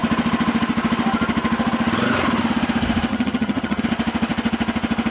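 Bajaj Pulsar N250's single-cylinder engine idling through its twin-outlet muffler, with an even, steady beat, briefly louder about two seconds in.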